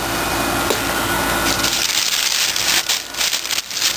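Tissue paper rustling and crinkling as it is pulled back from a new pair of sneakers in their box, with one sharp click about a second in and denser crackling near the end.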